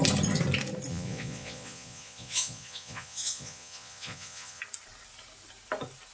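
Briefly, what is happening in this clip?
Battered bitter gourd slices deep-frying in hot oil: a steady sizzle with scattered pops and crackles.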